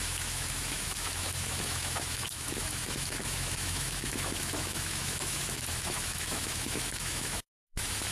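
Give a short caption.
Steady rain falling, with many individual drops ticking close by over an even hiss.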